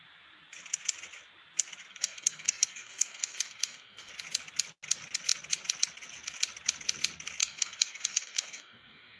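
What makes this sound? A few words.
typewriter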